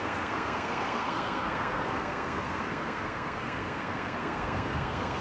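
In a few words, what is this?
jet airliner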